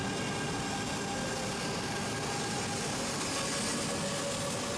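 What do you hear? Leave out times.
JR East E926 East-i shinkansen inspection train pulling out along the platform.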